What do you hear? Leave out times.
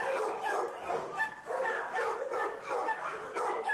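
Many kennelled dogs barking and yipping at once: a continuous din of overlapping barks with no pause.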